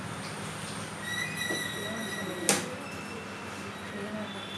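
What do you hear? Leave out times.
Chess moves being made.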